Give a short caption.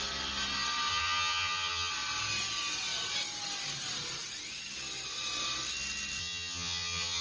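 Table saw running and ripping a long Sapele board along the fence.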